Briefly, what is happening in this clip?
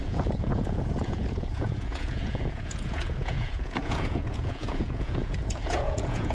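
Wind buffeting the microphone of an on-bike camera as a mountain bike rides a forest trail, a steady low rumble, with frequent small clicks and rattles from the bike over the rough ground.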